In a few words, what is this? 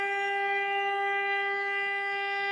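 train horn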